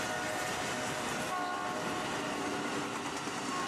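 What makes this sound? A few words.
train horn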